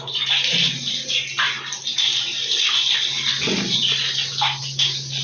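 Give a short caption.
Water running and splashing from a shower hose onto a wet dog's coat and a tiled floor while the dog is bathed.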